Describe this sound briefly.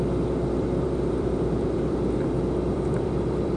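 Steady low mechanical rumble with a constant hum, unchanging throughout, as from an engine or machinery running.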